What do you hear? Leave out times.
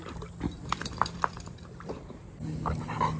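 A dog whimpering in a few short, high-pitched cries.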